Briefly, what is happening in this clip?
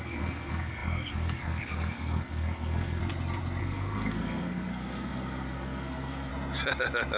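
Inboard engine of a wooden Venetian-style water-taxi launch running slowly past with a steady, pulsing exhaust beat, held back at low throttle though it sounds able to go much faster.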